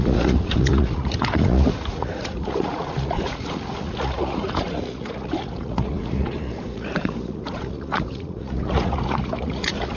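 Small waves lapping and slapping against the hull of a drifting jet ski, with a steady low rumble and scattered light clicks and knocks.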